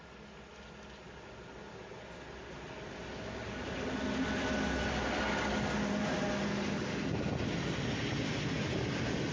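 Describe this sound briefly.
BR 232 'Ludmiła' diesel locomotive approaching.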